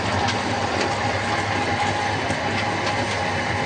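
Steady mechanical hum and rumble of the motor-driven rotating drum of a roller ice cream machine, with scattered light clicks.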